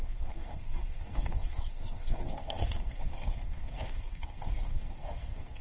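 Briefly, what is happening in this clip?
A 1994 GT Zaskar LE mountain bike rolling down a gravel track, its tyres on loose stones under a heavy rumble of wind on the microphone.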